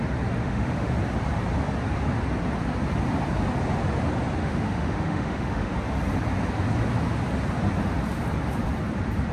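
Steady rumble of distant road traffic.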